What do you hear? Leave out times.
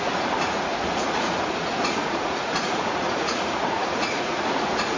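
Vintage horizontal single-cylinder stationary engine running, its flywheel and flat belt drive turning.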